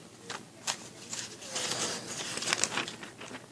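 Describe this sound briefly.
Paper posters being handled, with faint rustling and crinkling and a few light clicks and taps.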